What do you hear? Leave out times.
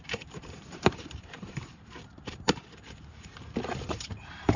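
A new brake rotor being unpacked by hand.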